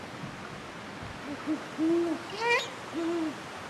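Great horned owl hooting: a couple of short low notes leading into two longer, deep hoots about a second apart. A brief, higher rising call sounds between the two hoots.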